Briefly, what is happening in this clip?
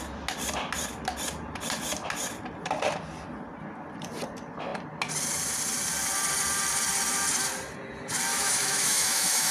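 Scattered light plastic clicks and taps from a LEGO Technic drift car being handled.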